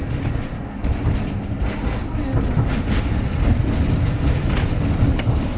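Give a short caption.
Tram running along its track, heard from inside the car.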